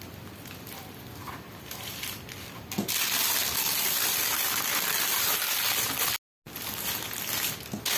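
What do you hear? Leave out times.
A thin plastic wrapping sheet crinkling and rustling as a paratha roll is rolled up and wrapped in it by hand, in two long stretches with a short break between them.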